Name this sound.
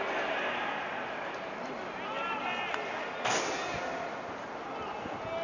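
baseball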